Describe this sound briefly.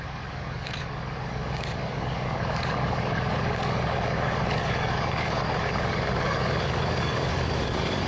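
Diesel locomotive hauling passenger coaches past at speed.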